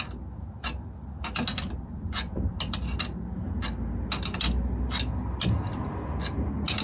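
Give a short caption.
Irregular metallic clicks and clinks from the Daimler Ferret's epicyclic wheel hub as its star bearing is worked loose by hand.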